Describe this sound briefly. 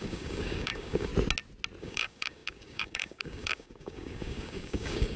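Snowshoe footsteps crunching and shuffling through fresh powder snow.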